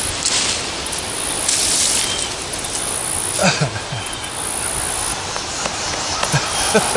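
Hands scraping and rustling through dry mulch and loose soil, digging out a sweet potato, with small crackles and clicks throughout.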